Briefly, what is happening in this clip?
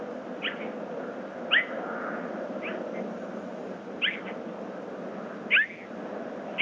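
Bobcat squirping.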